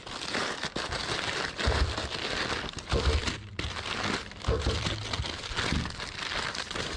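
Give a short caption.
Plastic packaging crinkling and rustling as suspension kit parts are unpacked and handled, with scattered knocks and clunks of the parts.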